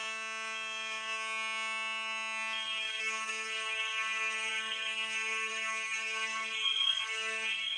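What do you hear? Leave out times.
Simplex fire alarm horns sounding in general alarm after a manual pull station is pulled: a loud, steady buzzing horn tone.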